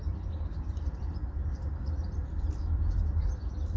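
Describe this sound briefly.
Small birds chirping in quick high notes throughout, over a steady low rumble.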